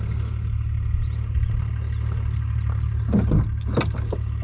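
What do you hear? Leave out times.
Scattered clicks and knocks over a low hum.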